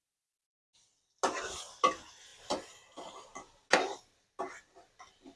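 A metal spoon scraping and knocking against a metal pot while yogurt is stirred into frying minced mutton. It makes an irregular string of clicks and scrapes that starts about a second in.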